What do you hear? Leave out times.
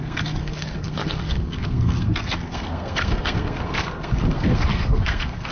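Wind rumbling on the microphone, with irregular clicks and scuffs from footsteps on the concrete bank and from handling the baitcasting reel while a hooked bass is played.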